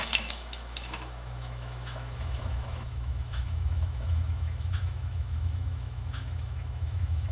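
A low droning rumble that grows louder and rougher about two and a half seconds in, with scattered drip-like ticks over it.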